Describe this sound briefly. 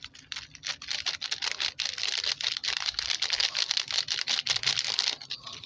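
Plastic instant coffee sachet crinkling and rustling as its powder is shaken out into a ceramic mug. Scattered crackles come first.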